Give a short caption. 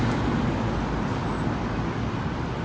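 City street traffic noise.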